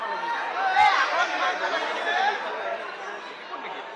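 Spectators in the stands chattering, several voices overlapping, with a single sharp thump about a second in.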